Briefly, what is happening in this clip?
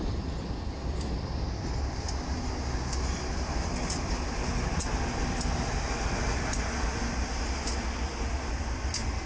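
A train rolling past close by: a steady deep rumble with regular clicks of wheels over rail joints.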